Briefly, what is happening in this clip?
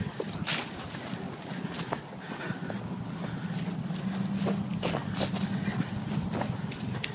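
Footsteps and rustling on dry grass and fallen leaves, making irregular sharp taps.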